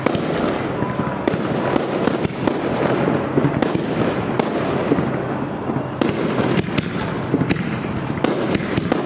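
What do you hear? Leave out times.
Aerial fireworks display: shells bursting in quick succession, many sharp bangs over continuous crackling and rumble.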